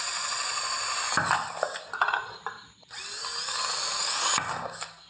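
Cordless drill with a quarter-inch bit boring through two plastic 55-gallon drum bung seals, one after the other. Each run is a motor whine that rises as it spins up. Between the two holes there are some knocks and rattles.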